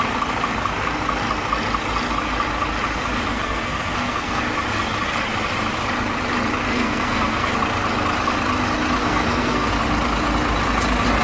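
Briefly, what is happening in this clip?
Iveco Eurostar 440E43 straight-six diesel idling steadily, with a steady whine over the engine note.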